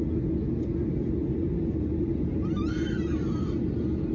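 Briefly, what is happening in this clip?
Steady, loud rumble of an airliner cabin in flight: engine and airflow noise heard from inside the cabin, with a few short faint voice-like sounds over it.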